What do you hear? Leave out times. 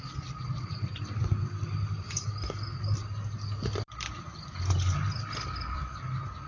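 Steady drone of forest insects, two held tones, one high and one higher, over a low rumble, with a few sharp clicks scattered through.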